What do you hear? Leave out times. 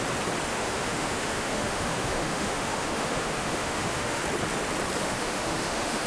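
A shallow, fast mountain stream rushing and splashing over boulders close by, a loud steady whitewater rush that does not change.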